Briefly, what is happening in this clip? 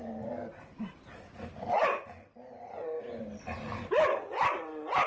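Siberian husky vocalizing in play.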